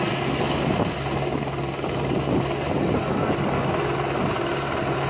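Light military helicopter hovering low, its rotor and turbine making a steady drone with a constant low hum.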